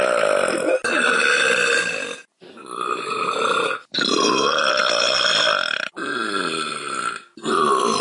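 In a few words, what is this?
burp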